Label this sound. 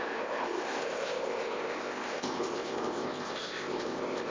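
race car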